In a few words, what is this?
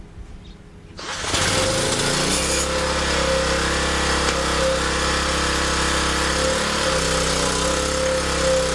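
generator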